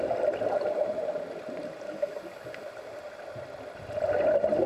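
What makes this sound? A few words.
scuba bubbles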